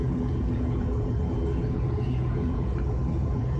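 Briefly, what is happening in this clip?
Steady low drone of an airliner's engines heard from inside the passenger cabin as the plane rolls slowly on the ground, with a faint steady whine above it.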